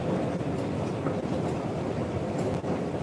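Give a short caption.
Steady low rumble of metro station ambience: a moving escalator's machinery and the station's air handling.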